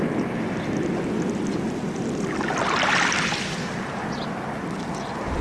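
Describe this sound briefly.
Small waves lapping faintly on a pebble beach.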